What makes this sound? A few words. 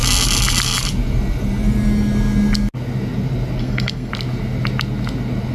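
electrical hum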